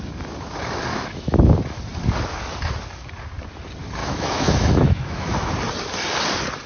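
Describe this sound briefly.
Wind rushing over the microphone of a camera carried by a skier at speed, with the hiss of skis carving on packed snow swelling and fading through the turns and several low buffeting rumbles.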